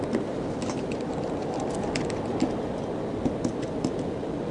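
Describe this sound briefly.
Light scattered clicks and ticks of a precision screwdriver turning out the tiny screws of a smartphone's main board, its tip catching in the screw heads.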